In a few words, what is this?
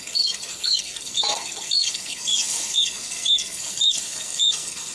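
chick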